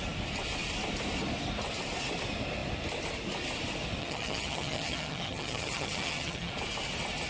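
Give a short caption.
Pakistan Railways GEU40 diesel-electric locomotive hauling an express through a station without stopping.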